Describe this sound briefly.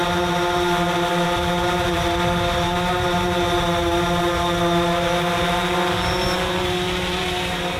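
DJI Phantom 4 quadcopter hovering close by, its four propellers giving a steady buzzing whine of several held pitches.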